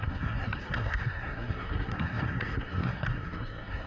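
Water sloshing around a small boat, with wind buffeting the microphone and a few scattered sharp clicks and splashes.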